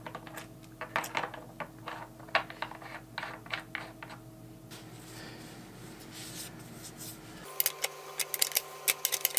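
Irregular light clicks and taps as the new ceramic valve cartridge is handled and threaded into a faucet's valve body, over a steady low hum. The clicks thin out midway and pick up again near the end.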